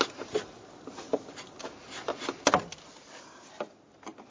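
Light plastic clicks and knocks, about half a dozen at uneven intervals with the loudest a little past halfway: the plastic retaining buttons of a wiring harness being popped off a car's plastic cooling fan shroud as the harness is worked free.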